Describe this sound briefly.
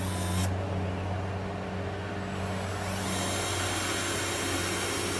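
Cordless drill driving a self-tapping screw through a clip into styrofoam pool coping.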